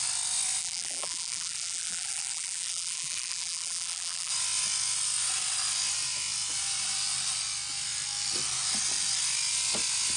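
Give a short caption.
Sheep shearing handpiece running steadily, buzzing as it crutches wool from a merino's breech, with a few light clicks now and then.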